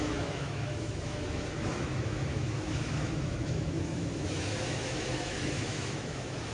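Steady machine hum with hiss over it; the hiss swells about four and a half seconds in and eases off about a second and a half later.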